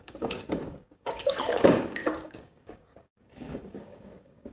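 Water splashing and sloshing in a bathroom sink as plastic toy trucks are pushed through it, in irregular bursts with the loudest stretch about a second in.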